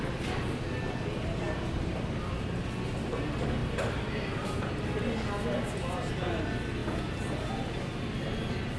University of Colorado Boulder, University Memorial Center - Morning Daze
CO, USA, 4 February 2013